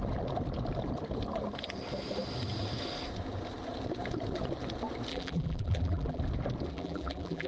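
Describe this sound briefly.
Scuba diver's regulator breathing heard underwater.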